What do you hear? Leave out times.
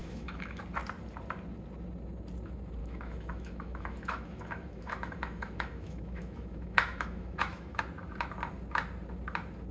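Dog working a hard-plastic treat puzzle toy: irregular clicks and clatters as its nose flips the plastic lids open and shut and pushes the board around while it hunts for treats.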